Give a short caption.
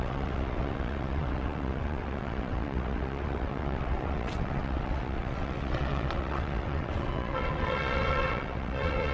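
Wind on the microphone.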